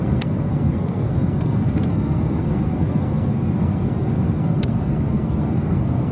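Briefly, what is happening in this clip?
Steady roar of a Boeing 747-400 airliner cabin, with a few sharp clicks from the seatback tray table's latch and tray being handled.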